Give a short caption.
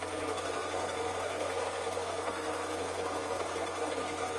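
Cine film projector running steadily, its mechanism whirring evenly throughout.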